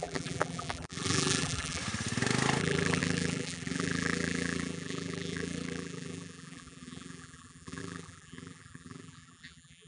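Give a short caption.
Honda Dio scooter engine running with an even pulsing beat on a dirt trail.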